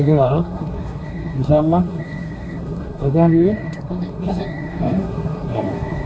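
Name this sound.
car chime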